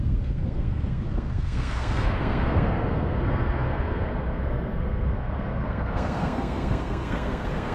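Small sea waves breaking and washing up a sandy beach: one long hissing surge of wash builds about two seconds in and fades near the end, over a steady low rumble of wind on the microphone.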